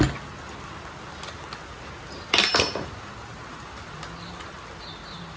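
Light metal clicks of a hex key and bolt being worked on the side of a DeWalt cordless framing nailer. One louder clatter comes about two and a half seconds in.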